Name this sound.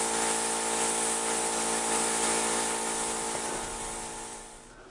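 spray gun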